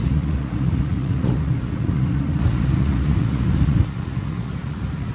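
Steady low rumble of a passenger train running along the tracks, heard from inside the carriage. The level drops a little, suddenly, about four seconds in.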